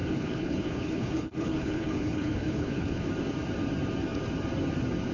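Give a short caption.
Boeing 777's jet engines running at taxi power, heard from inside the passenger cabin.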